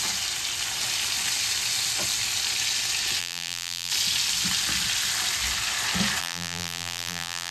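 Beef steaks sizzling steadily in foaming butter and oil in a ridged grill pan. A few soft knocks come from a fork lifting and turning the meat.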